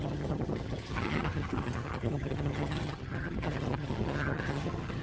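Wind buffeting the microphone of a camera on an enduro mountain bike descending at speed, over a constant clatter of the bike and tyres on rough trail.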